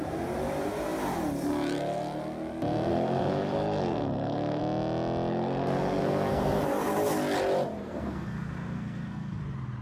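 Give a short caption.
Ford Mustang 5.0 V8 through a true dual cat-back exhaust, accelerating hard.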